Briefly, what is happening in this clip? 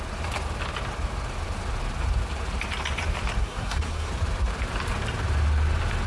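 Typing on a computer keyboard: irregular key clicks in short runs over a low hum.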